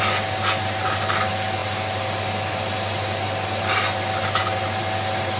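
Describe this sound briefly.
A steady mechanical hum.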